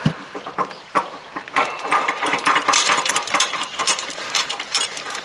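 Threaded steel plug being screwed by hand into a railcar valve flange: a rapid, irregular run of small metallic clicks and scrapes as it turns.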